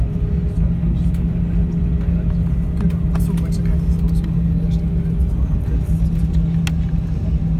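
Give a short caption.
An airliner's jet engines running at taxi power, heard from inside the cabin: a steady low rumble with a constant hum, and a few faint clicks and rattles.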